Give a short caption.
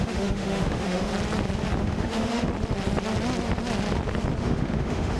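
DJI Phantom 2 quadcopter's brushless motors and propellers buzzing steadily in flight, heard from the camera on board.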